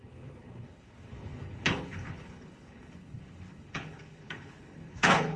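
Frameless glass panels of a sliding glazing system moving along their aluminium floor track, with sharp knocks as panels and fittings meet: one about one and a half seconds in, two lighter ones a couple of seconds later, and the loudest clack near the end, which rings briefly.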